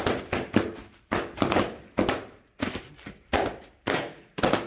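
Plastic air-pillow packing cushions being stomped on and bursting one after another: a string of sharp pops, about two a second, each with a short crackly tail.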